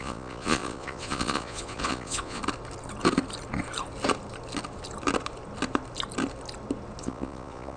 Sound effects > Human sounds and actions
FOODEat-Blue Snowball Microphone Ice Cubes Nicholas Judy TDC
Someone eating ice cubes.